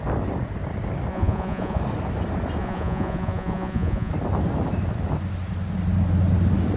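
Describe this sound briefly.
Scania 3-series truck's V8 diesel engine pulling slowly past at low revs.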